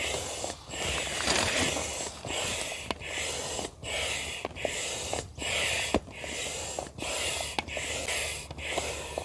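Hand-operated barrel air pump stroking steadily, a little faster than once a second, each stroke a hiss of air pushed into an inflatable kayak seat, with faint clicks from the pump.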